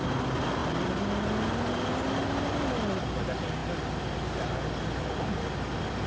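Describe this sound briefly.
Street traffic noise with a motor vehicle engine running. The engine holds a steady pitch.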